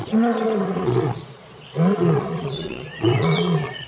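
Male lion roaring: a bout of deep, drawn-out roars, one after another about every second and a half.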